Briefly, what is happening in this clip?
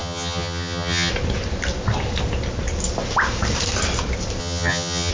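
Small splashes and drips of bathwater with light plastic knocks as a 3D-printed boat hull is set into a filled bathtub and adjusted by hand.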